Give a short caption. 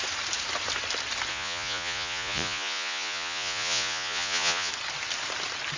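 Steady rain pattering, from a forest rain background track, with light crinkles and taps of paper and stickers being handled.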